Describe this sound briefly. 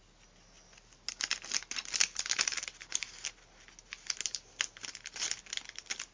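A blind-bag packet crinkling in bursts as it is handled and opened by hand, with sounds of the packet tearing.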